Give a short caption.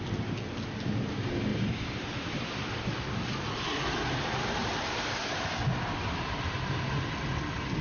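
Steady hiss of heavy rain on a flooded street, with traffic driving through standing water.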